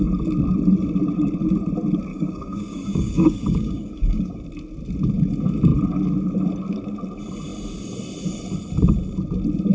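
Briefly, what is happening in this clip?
Scuba diver breathing through a regulator underwater.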